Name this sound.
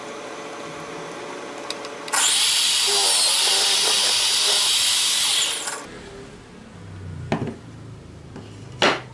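drill press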